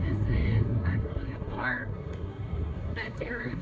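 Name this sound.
wind noise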